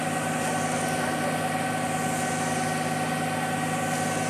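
Concrete mixer truck's diesel engine running steadily while it discharges concrete down its chute: a constant drone with several unchanging tones over a loud, even hiss.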